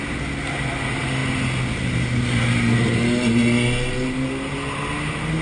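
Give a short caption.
A car engine grows louder as the car pulls up slowly beside the camera, with its pitch dipping slightly as it slows.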